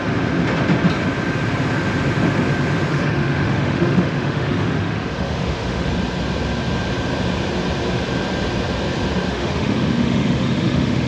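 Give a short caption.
Inside a FEVE narrow-gauge train running slowly: the steady rumble of the running gear under the carriage.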